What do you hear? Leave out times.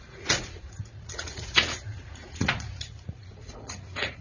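Footsteps going down a stairway, with irregular scuffs and crunches on gritty steps and debris.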